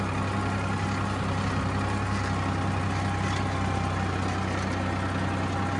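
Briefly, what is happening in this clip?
Farmtrac 60 Super Max tractor's diesel engine running steadily at a constant speed, with a faint steady whine above the engine note.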